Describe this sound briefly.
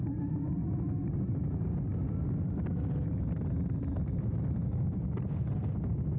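Dualtron Thunder electric scooter ridden on a dirt path: wind rushing over the handlebar microphone and tyre rumble, with the hub motors' whine gliding up and down as the rider speeds up and eases off.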